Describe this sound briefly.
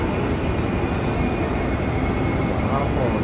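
Steady background noise of a busy indoor shopping mall: a constant low rumble with indistinct distant voices, and no sudden sounds.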